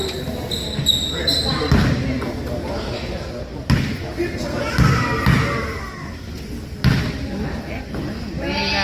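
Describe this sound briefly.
A basketball bouncing on a hardwood gym floor a number of times at uneven intervals, during free-throw shooting, with people talking.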